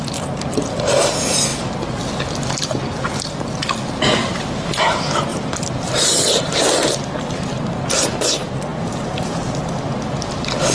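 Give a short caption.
Close-miked mouth sounds of eating soft, fatty fish in sauce with the fingers.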